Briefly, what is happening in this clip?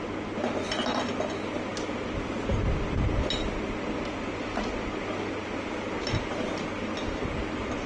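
Clear glass incandescent light bulbs clinking and tapping as one is pushed into its plastic lampholder and the bulbs and holders are handled on a wooden board: a string of separate sharp clicks.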